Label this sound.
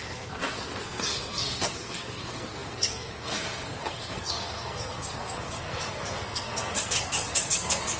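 animal calls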